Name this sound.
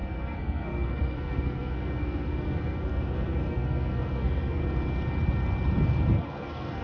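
diesel locomotive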